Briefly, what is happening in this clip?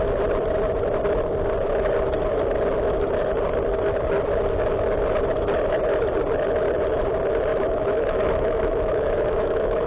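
Loud, steady wind rush and riding noise on a bicycle-mounted action camera's microphone, an unbroken hum-like roar with no separate events.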